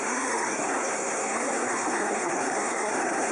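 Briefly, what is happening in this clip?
Large marine diesel engines running in a ship's engine room: a loud, steady, dense machinery noise with no breaks.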